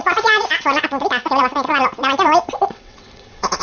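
A man's wordless, high-pitched vocal noises with strongly sliding pitch, the strained sounds of someone struggling to open a small box. They are followed near the end by a brief high hiss.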